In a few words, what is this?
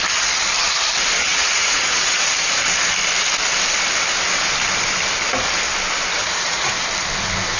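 frying fish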